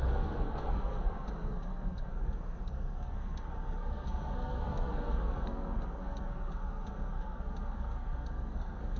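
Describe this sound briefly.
Highway traffic passing a car stopped on the shoulder.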